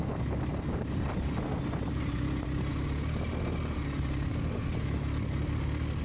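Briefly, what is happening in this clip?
BMW R1250GS boxer-twin motorcycle engine running steadily under way.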